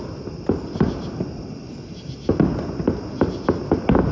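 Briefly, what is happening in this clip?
Distant aerial fireworks bursting.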